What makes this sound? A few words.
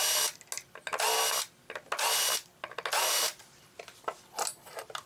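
cordless drill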